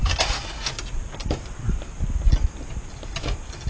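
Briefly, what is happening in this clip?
Scattered clicks, light knocks and rustling from tools and hooks being handled on a metal wire shelving rack.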